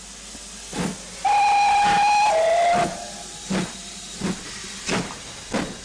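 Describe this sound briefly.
GWR Hall class steam locomotive No. 5972 Olton Hall hissing steam.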